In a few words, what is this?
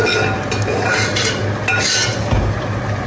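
spoon on pot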